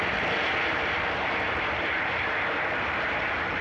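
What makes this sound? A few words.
helicopter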